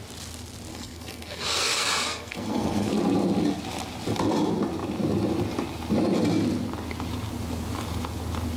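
Boiling water poured from an electric kettle into a glass French press of ground coffee. There is a brief hiss about two seconds in, then uneven splashing surges of the pour.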